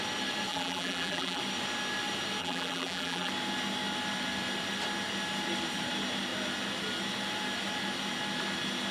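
Steady machinery whine and drone on an aircraft flight line: several steady tones over an even rush, with no let-up. A deeper rumble comes in near the end.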